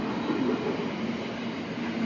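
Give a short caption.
A freight train's wagons rolling past on the rails: a steady rumble of wheels on track.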